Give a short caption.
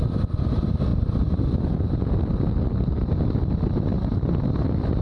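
Steady wind rush buffeting a motorcycle-mounted camera's microphone at road speed, with tyre and engine noise from a BMW R1200GS boxer twin underneath. The buffeting roughens in places.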